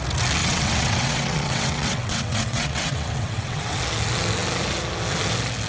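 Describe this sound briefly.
Demolition derby cars' engines running hard, revving up and down in pitch as the cars push and grind against each other.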